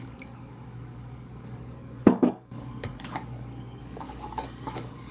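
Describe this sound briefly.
Metal lid going onto a glass mason jar.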